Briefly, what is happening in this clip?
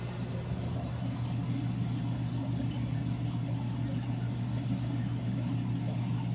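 Steady low hum with a soft water-like hiss from running saltwater aquarium equipment.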